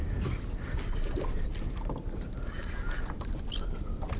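Steady wind noise on the microphone and water lapping against the hull of a small open fishing boat, with a few faint clicks.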